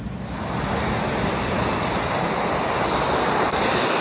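Steady street background noise picked up by a reporter's open microphone outdoors: a low rumble with a hiss over it, of traffic and wind. A brief click comes near the end.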